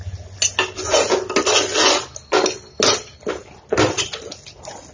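Long-handled steel ladle scraping and knocking against the sides and bottom of an aluminium pressure cooker while stirring a wet tomato masala that has just had water added. Irregular scrapes and clanks begin about half a second in and repeat every half second to a second.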